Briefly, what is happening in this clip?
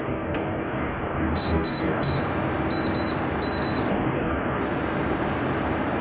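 Touch-button control panel of a 2200 W bathroom space heater beeping at each button press: short, high beeps of one pitch in three quick runs.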